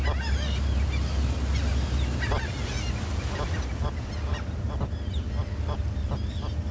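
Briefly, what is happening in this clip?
Seabird colony: many short, overlapping bird calls, with a steady low rumble of surf underneath.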